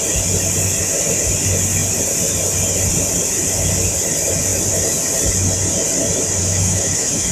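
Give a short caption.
Desktop 30 W fiber laser marker running while it marks an outline on stainless steel: a steady, even high hiss with a faint low hum underneath, no distinct clicks or changes.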